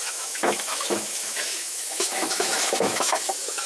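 Soup simmering in a wok over a wood fire, a steady sizzling hiss, with a few scattered clinks and scrapes of a metal ladle stirring in the wok.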